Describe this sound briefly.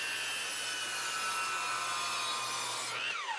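Ryobi 10-inch miter saw running at full speed as its blade is pulled down through a wooden board.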